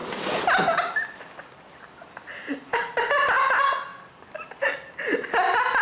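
Three loud bursts of wordless human vocalising, each about a second long, high-pitched and wavering in pitch.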